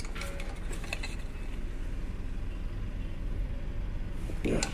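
Small socket ratchet worked on the centre bolt of the compressor motor's plastic cooling fan: a cluster of metallic clicks and clinks about half a second to a second in. A short louder sound comes near the end.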